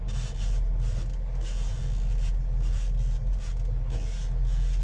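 Fishing boat's engine running steadily with a deep, constant rumble, under a rushing hiss that rises and falls.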